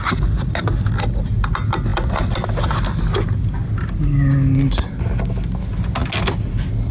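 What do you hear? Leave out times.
Sharp plastic clicks and rattles from cables being handled and a network cable plugged into a desk phone.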